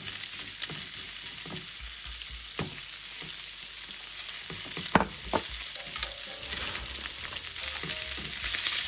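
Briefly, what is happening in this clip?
Food sizzling in a frying pan.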